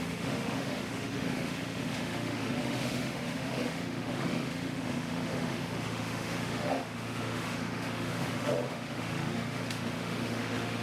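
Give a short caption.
Poulan Pro single-stage snowblower's four-stroke engine running steadily while its auger throws snow, with a hissing spray of snow over the engine note. The engine is freshly repaired and now keeps running on its own fuel; it runs like a top.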